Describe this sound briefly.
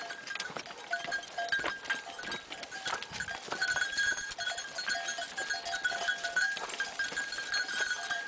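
A herd of goats on the move: their neck bells clank and ring continuously, with hooves clattering on a stony path.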